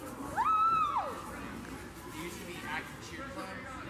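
A single long yell from a cheerleader, rising in pitch, holding, then falling away, about half a second in, over the chatter of a crowd of cheerleaders.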